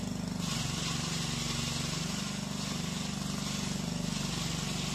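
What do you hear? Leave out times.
Tielbürger walk-behind weed brush running steadily on its small engine, its rotating wire brush scraping weeds out of the joints between paving stones with a loud hiss.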